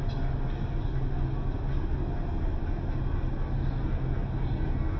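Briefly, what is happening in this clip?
Passenger train running, a steady low rumble.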